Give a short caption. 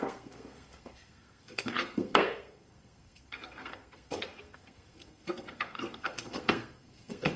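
Steel plates and hinge parts being shifted and set down on a workbench: irregular metal clanks, knocks and short scrapes, some loud, with pauses between.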